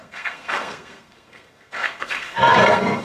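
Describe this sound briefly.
Flat stone floor slabs being shifted and fitted by hand: stone scraping across the floor and clunking against stone in irregular bursts.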